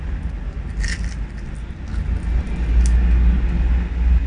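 A low rumble throughout, with two brief crisp crackles about a second and three seconds in as a piece of fried dried fish is torn apart by hand.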